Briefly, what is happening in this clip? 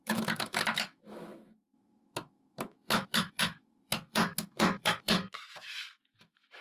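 Small magnetic balls clicking and snapping together in quick runs of sharp clicks as they are pieced into a model. Softer rattling stretches fall between the runs.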